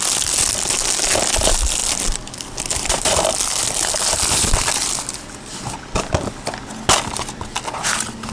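Plastic shrink-wrap crinkling and crackling as it is torn and pulled off a DVD case, dense for about five seconds, then thinning out into a few sharp clicks, one loud one near the end.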